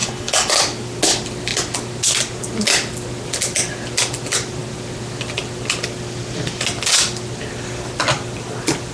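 A string of irregular light clicks and taps, roughly two a second, with a sharper click about a second in and another near the seven-second mark, from small objects being handled at a desk.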